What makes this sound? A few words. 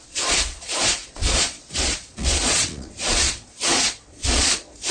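broom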